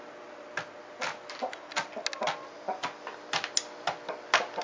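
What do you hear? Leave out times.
Hen pecking dry cat kibble from a plastic bowl: rapid, irregular sharp clicks of beak on kibble and bowl.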